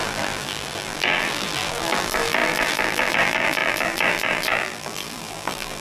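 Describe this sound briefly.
Knife slicing red onions against a plastic cutting board.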